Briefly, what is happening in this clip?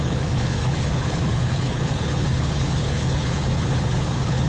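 Single-engine light aircraft's piston engine and propeller droning steadily, heard inside the cabin, with an even rush of noise over the low hum.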